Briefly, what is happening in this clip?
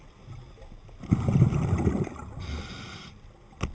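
Scuba diver breathing through a regulator underwater.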